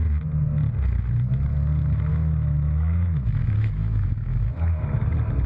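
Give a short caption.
Jetski engine revving up and down repeatedly, with water spray hitting the hull and camera.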